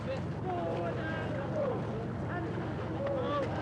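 Many men's voices shouting and calling over one another, none of it clear words, over a steady low rumble.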